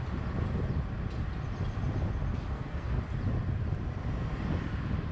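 Steady road noise from a vehicle on the move, with wind rumbling over the microphone.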